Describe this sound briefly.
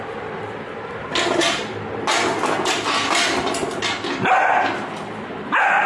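Rottweiler puppy barking at an overturned metal bucket.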